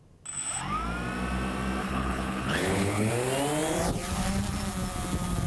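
Camera drone's electric motors and propellers spinning up with a sudden start about half a second in, then rising in pitch again as the drone lifts off and climbs, settling into a loud, wavering whine.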